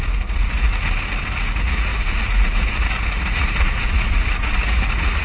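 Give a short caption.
Wind buffeting an action camera mounted on the outside of a moving vehicle, a steady low rumble mixed with tyre and road noise as the vehicle drives along at speed.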